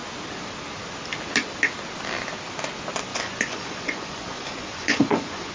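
Side cutters snipping through the PVC outer sheath of twin and earth cable: a scatter of small, quiet clicks and snips, the loudest pair about four and a half seconds in.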